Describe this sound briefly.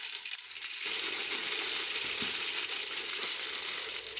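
Green plastic pyramid tumbling media poured into a vibratory tumbler bowl.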